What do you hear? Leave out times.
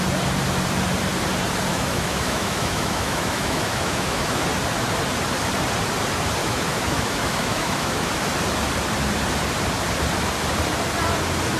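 Water pouring down the tiers of an ornamental rock waterfall into its pool: a steady, unbroken rush.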